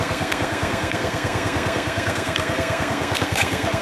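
Motorbike engine idling steadily, an even low putter, with a few light clicks over it.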